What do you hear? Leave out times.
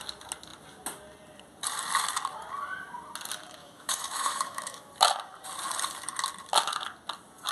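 In-shell peanuts rattling and clattering as they are scooped by hand from a bowl and dropped into small clay dishes, in a dozen or so short bursts.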